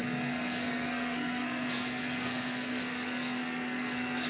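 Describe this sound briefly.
Steady outdoor background hum: one constant low tone under an even wash of noise.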